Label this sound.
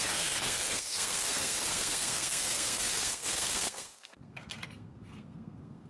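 angle grinder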